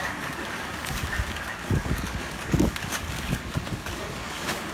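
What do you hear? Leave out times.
Plastic bags full of PET punnets rustling and crinkling as they are handled and packed into a cardboard box.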